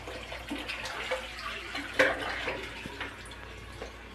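Water running and splashing, uneven, with one louder sudden sound about two seconds in.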